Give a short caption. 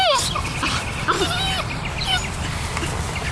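Seven-week-old German Shorthaired Pointer puppies whining and whimpering: many short, high cries that slide down in pitch.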